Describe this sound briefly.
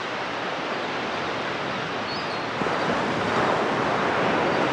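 Ocean surf breaking and washing up a sandy beach.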